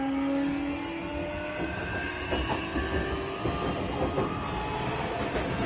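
Nishitetsu 9000 series electric train heard from inside the car: the whine of its Toshiba hybrid-SiC IGBT-VVVF inverter and enclosed fan-cooled induction motors slowly falling in pitch as the train slows, over wheel and rail rumble. Near the end comes a short, louder clatter of the wheels over rail joints.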